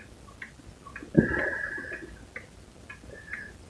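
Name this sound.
wall clock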